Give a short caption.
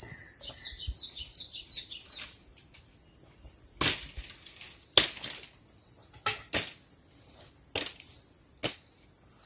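A small bird sings short, high trilled phrases in four bouts.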